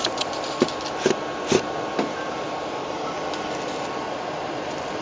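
A few short, light clicks and taps of metal parts and screws being handled as a small welding machine's casing is taken apart, over a steady hiss and faint hum.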